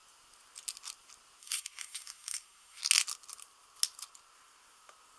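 Small plastic tin of Dynamit Nobel 4mm Flobert rimfire cartridges handled and its snap lid worked open: a run of sharp plastic clicks and scrapes, the loudest about three seconds in.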